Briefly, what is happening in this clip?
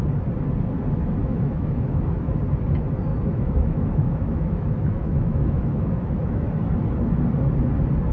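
Steady low rumble of a car driving on a paved road, heard from inside the cabin: engine and tyre noise.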